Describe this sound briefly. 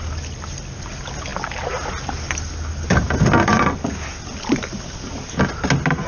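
A canoe moving through shallow water, with paddle and water sounds and hard knocks on the hull.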